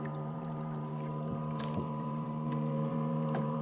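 Small petrol engine of a wooden river boat running at a steady speed with the boat under way, a constant drone that gets a little louder about two-thirds of the way in.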